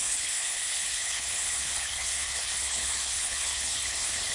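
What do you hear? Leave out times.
Quick, even back-and-forth strokes of sanding on the steel blade of a pair of tailor's shears, resurfacing it to take out pits and discoloration.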